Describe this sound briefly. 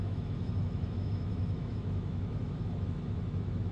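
A steady, low engine hum that holds an even pitch and level throughout.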